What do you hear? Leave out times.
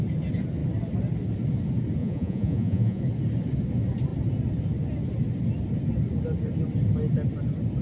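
Airliner cabin noise in flight: a steady low roar of the jet engines and rushing air, heard from a window seat over the wing.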